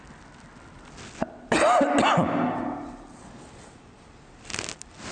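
A man coughs once, a short harsh burst about one and a half seconds in. A few faint clicks follow near the end.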